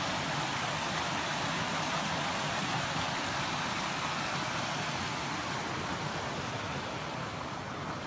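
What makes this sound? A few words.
creek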